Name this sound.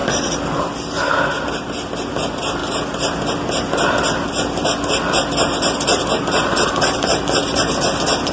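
pencil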